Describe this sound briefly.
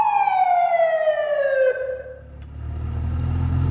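Emergency vehicle siren wailing.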